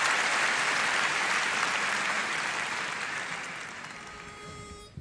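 Audience applause dying away, fading out over the last couple of seconds.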